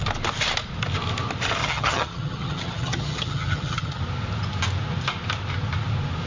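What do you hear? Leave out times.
Laptop optical drive being slid out of its bay.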